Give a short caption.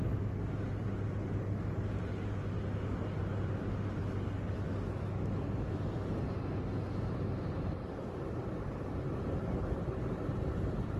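Steady engine and road noise heard from inside a vehicle cabin at motorway speed.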